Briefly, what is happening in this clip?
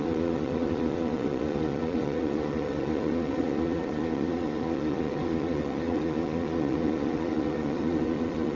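Airliner's jet engines droning steadily in the climb after takeoff, heard from inside the passenger cabin: an even rush of air with a steady hum of several pitches over it.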